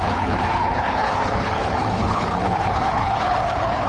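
A pack of Ford Crown Victoria V8 stock cars racing together on a dirt oval, several engines running at once at a steady level. One engine note stands out and slowly drops in pitch across the middle.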